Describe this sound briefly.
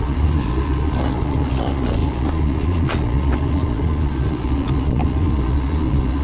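Melting furnace burner running with a steady, deep rush, with scattered short clicks and knocks over it.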